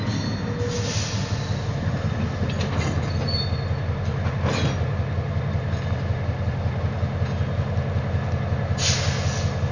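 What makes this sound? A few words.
diesel locomotive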